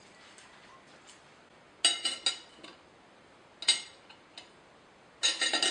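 Metal knife and fork clinking against a china plate: a short run of clinks about two seconds in, a single clink a little before four seconds, and a longer rattle of clinks near the end.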